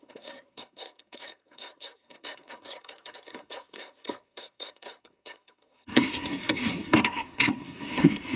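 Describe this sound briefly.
Metal clicking and scraping as a kitchen faucet's brass mounting nut is threaded up the shank and tightened from under the sink.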